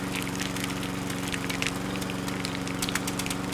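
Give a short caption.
Small electric motor of a model tractor running steadily, belt-driving a miniature grinder, with a dense run of sharp clicks and rattles as beans are crushed into powder.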